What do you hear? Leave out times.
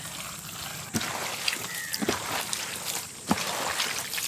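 Wet squishing and squelching of raw squid rings being mixed by hand with chilli paste on a large metal tray.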